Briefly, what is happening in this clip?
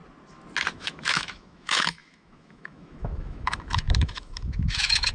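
Irregular crunching clicks and crackles of a person moving on dry dirt and grass.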